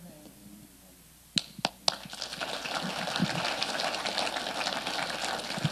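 A small congregation applauding: a few single claps about one and a half seconds in, then steady clapping from many hands.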